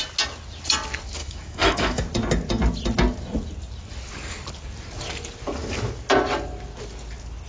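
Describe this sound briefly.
Steel door of a homemade barrel oven clanking shut and its small brass latch being worked closed: a few sharp metal clicks and a short rattle.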